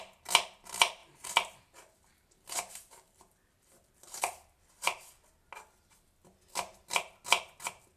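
Kitchen knife chopping onion on a wooden cutting board: about ten sharp knocks, a quick run of four in the first second and a half, then scattered strokes with pauses between.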